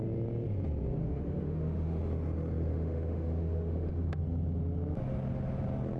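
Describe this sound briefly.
Kawasaki Z1000 inline-four engine under way, with wind rushing past the rider.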